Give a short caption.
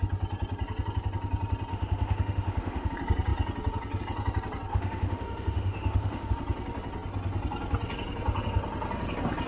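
Motorcycle engine running steadily at low speed while descending a steep mountain road.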